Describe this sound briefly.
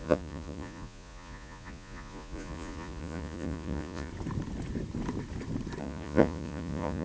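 Mountain bike rattling and clattering as it rolls slowly over a loose rocky trail: a dense low clatter of tyres on stones, chain and frame.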